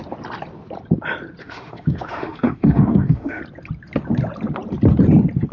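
Irregular knocks and bumps of a plastic fishing kayak and its gear, with water splashing and lapping at the hull, as it is worked in against submerged logs and branches. The sharpest knock comes about two and a half seconds in.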